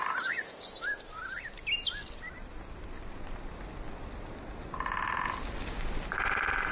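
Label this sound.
frog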